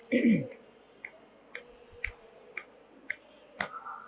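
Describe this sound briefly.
A brief falling vocal sound.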